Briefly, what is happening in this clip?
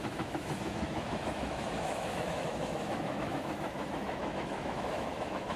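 Freight train cars rolling past, a steady loud rumble with the wheels clicking over the rail joints.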